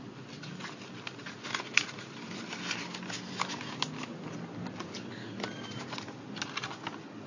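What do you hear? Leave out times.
Vinyl sticker sheet and its backing paper crinkling and crackling as they are handled and pressed onto a plastic motorbike body panel, with scattered small crackles.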